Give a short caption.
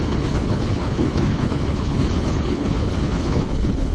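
Ducati Hypermotard's L-twin engine running at speed under heavy wind rush on the handlebar microphone, a steady, dense roar.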